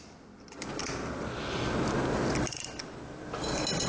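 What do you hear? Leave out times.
Hand tools and metal engine parts clinking and clicking as they are handled.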